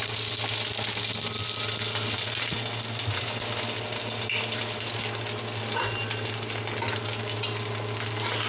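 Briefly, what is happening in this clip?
A vegetable pancake sizzling and crackling as it shallow-fries in oil in a nonstick pan.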